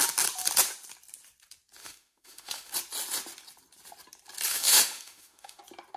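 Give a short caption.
Brown kraft-paper gift wrapping being torn open and crinkled by hand, in several irregular rustling bursts.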